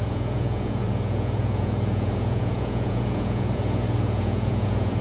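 Walk-in cooler condensing unit's refrigeration compressor running with a steady low hum while held on by its manually pushed-in contactor, pumping the system down into a vacuum. It shuts off abruptly near the end.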